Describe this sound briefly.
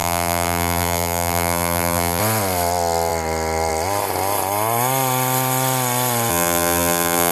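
Ryobi RY3714 14-inch corded electric chainsaw cutting down through a stump at ground level. The motor's pitch sags under load and climbs back again and again as the chain bites and frees, with a few short drops in speed along the way.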